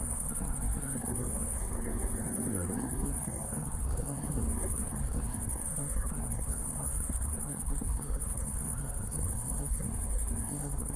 Recording of a summer night crickets with a train in the middle and other occasional city sounds like cars.
AB stereo recording (17cm) made with Sennheiser MKH 8020 on Sound Devices Mix-Pre6 II.
województwo małopolskie, Polska